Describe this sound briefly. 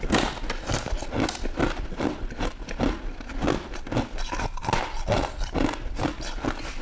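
Packed powdery ice being bitten and chewed close to a clip-on microphone.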